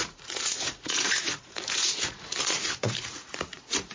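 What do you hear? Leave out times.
Slime being pressed and squeezed by hand, giving rapid crackling, clicking pops. It comes in three runs.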